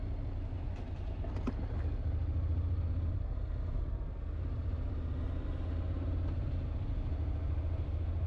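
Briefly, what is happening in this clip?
Honda NC750X motorcycle's parallel-twin engine running steadily at an even pitch under a deep, steady rumble.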